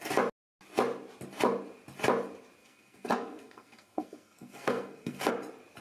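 Kitchen knife slicing carrots on a wooden chopping board, a sharp knock at each cut. About nine cuts come at a steady pace of roughly one every two-thirds of a second, with one short pause midway.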